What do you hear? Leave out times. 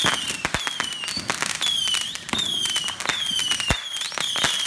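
A 300-shot Crackling Saturn Missile battery firing in rapid succession: dozens of short falling whistles mixed with dense sharp crackling pops.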